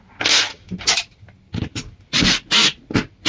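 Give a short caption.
Workshop handling noises: irregular clicks, knocks and rubbing of small hard parts being handled.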